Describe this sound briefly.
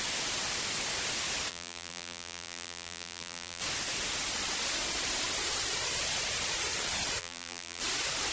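Television static.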